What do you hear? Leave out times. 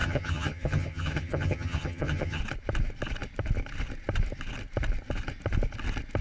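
Running footsteps pounding in a fast, even rhythm, with the handheld camera knocking and jostling at each stride.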